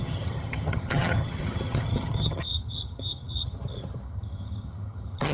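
Kia Morning's central door-lock actuators clunking twice, about four seconds apart, worked by the call button that has been rewired to the door-unlock circuit. Between the clunks comes a short run of faint, quick, high beeps.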